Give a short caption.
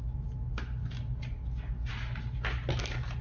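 A tarot deck being shuffled by hand: quick soft rustles and clicks of cards sliding against each other.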